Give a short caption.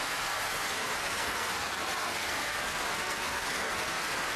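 Audience applauding: dense, even clapping that starts abruptly and holds at a steady level.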